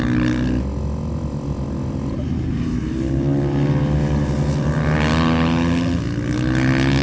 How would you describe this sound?
Soundscapes > Other
Supermoto Polish Championship - May 2025 - vol.5 - Racing Circuit "Slomczyn"
Recorded on TASCAM - DR-05X; Field recording on the Slomczyn racetrack near Warsaw, PL; Supermoto Championship;
bikes, engine, motocross, motorbikes, race, tor